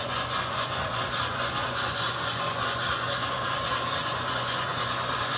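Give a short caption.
Model Y6b steam locomotive pulling passenger cars around a model railroad layout.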